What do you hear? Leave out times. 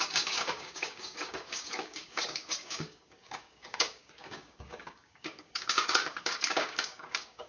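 A Doberman pinscher and a kitten eating dry kibble from a stainless steel bowl: rapid, irregular crunching of kibble with clinks against the metal bowl.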